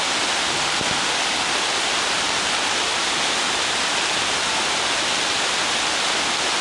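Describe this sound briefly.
Steady rushing hiss of river rapids mixed with falling rain, with a few faint short knocks scattered through it.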